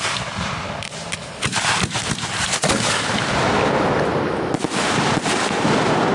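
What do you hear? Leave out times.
Aerial fireworks shells bursting.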